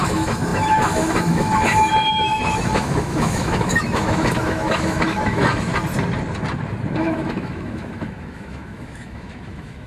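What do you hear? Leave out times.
Hudswell Clarke 0-6-0ST saddle-tank steam locomotive working a train of coal wagons past.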